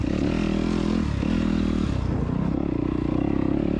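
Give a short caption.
2017 Yamaha YZ250FX dirt bike's single-cylinder four-stroke engine revving up and down while riding.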